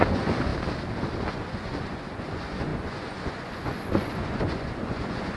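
Wind buffeting the microphone of a handlebar-mounted camera on a moving bike, a steady rumbling rush. A few sharp knocks break through, the loudest near the end.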